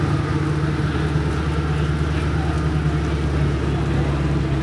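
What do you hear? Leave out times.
Koenigsegg One:1's twin-turbocharged V8 idling steadily.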